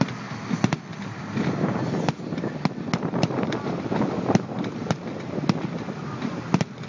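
Fireworks display: aerial shells and low-level comets going off in more than a dozen sharp bangs and cracks at uneven intervals, over a continuous rushing background noise.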